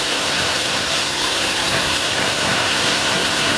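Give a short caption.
Brush cutter engine running at a steady throttle while its spinning nylon trimmer line is held against a rock, with a sound of the engine under heavy load as the line strikes the stone and wears away.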